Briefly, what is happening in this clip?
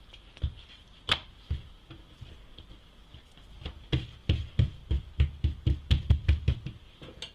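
Hands working a thin sheet of msemen dough on a wooden tabletop, rolling it up.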